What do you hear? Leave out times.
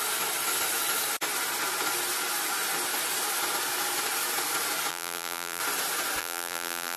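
Horizontal band sawmill, driven by a 4 HP electric motor, running steadily with the blade sawing through logs: a continuous whirring hiss.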